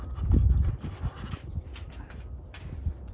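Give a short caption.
Hand screwdriver driving a screw through a plastic hood bug deflector into its mounting bracket: scattered small clicks and handling knocks.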